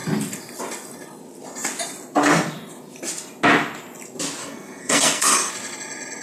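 A few short clatters of dishes and cutlery against a quiet room, the loudest about five and a half seconds in.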